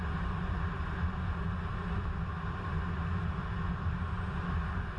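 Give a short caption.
Steady roar of a Eurofighter Typhoon's twin Eurojet EJ200 turbofans and rushing airflow, heard from inside the cockpit in low-level flight.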